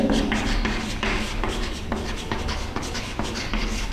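Chalk writing on a chalkboard: a quick run of short scratches and taps as letters are written out.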